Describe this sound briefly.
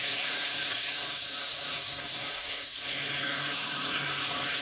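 Handheld 300 W pulsed laser cleaner ablating dirt from a steel wheel rim: a loud, steady, high whine under a low buzz.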